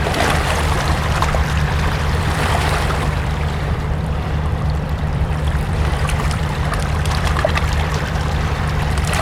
Langel, Köln, Deutschland - Rheinufer / Bank of the Rhine
Wellen plätschern, im Hintergrund brummt ein kleines Schiff. / Waves rippling. In the background hums a little ship.